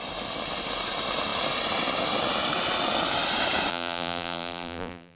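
Medium-sized Ashoka colourful anar (flower-pot fountain firework) spraying sparks with a steady rushing hiss that builds and then cuts off fairly suddenly a little after four and a half seconds in, as the fountain burns out.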